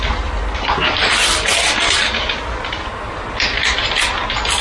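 Intermittent crinkling rustles of a plastic desiccant packet being handled and picked at to open it, with a few light clicks.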